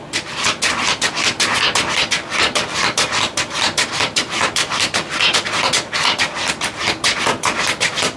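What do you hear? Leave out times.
A tarot deck being shuffled by hand.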